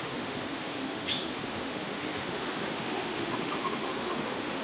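Steady rush of water from a waterfall and its stream, with one short high chirp about a second in.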